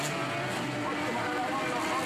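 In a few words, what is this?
race car engine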